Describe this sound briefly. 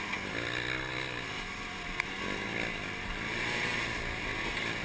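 Honda sport quad's engine revving up and down while riding, its pitch rising and falling repeatedly, with wind rushing over the helmet-mounted microphone and a few short knocks from the machine over rough ground.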